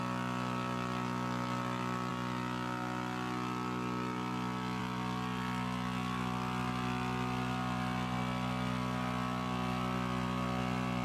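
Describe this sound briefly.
Big-tire mud ATV's engine held at steady revs, one constant pitch, while its tires spin and churn in thick mud.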